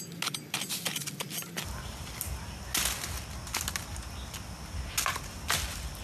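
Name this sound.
hoe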